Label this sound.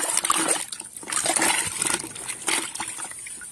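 fish splashing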